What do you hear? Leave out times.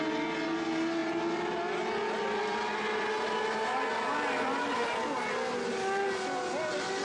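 Engines of several micro modified dirt-track race cars running at racing speed, their engine notes overlapping and shifting slightly in pitch as the cars go through the turns.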